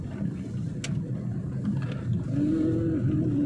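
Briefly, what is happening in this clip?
Car engine and road noise heard from inside the cabin while driving.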